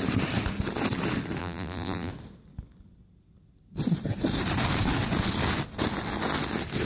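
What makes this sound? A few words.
paper wrapping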